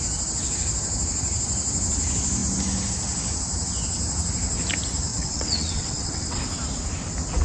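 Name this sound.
insects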